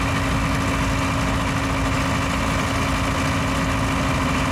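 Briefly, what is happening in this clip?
Engine running steadily with a constant hum.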